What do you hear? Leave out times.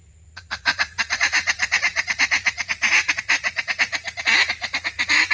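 Hand-blown duck call imitating a mallard hen: repeated series of quacks, each series starting loud and tapering off.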